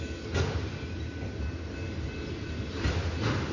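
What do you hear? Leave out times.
Empty autorack freight cars rolling past.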